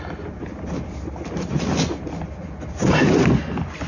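Handling noise from a plastic hood scoop on a cardboard box: faint rubbing while a soaped rubber grommet is pushed through its hole, then a louder half-second rustle about three seconds in as the scoop is lifted.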